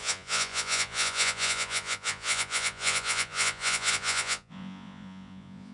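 Rapid, irregular run of sharp mechanical clicks, about eight a second, stopping suddenly about four and a half seconds in. A faint low steady hum follows.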